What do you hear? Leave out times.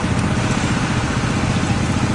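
A small engine idling steadily, a low, rapid, even throb that holds the same speed throughout.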